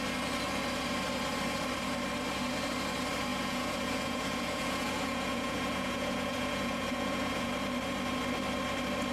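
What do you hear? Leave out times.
An engine running at a steady, unchanging idle, with no revving.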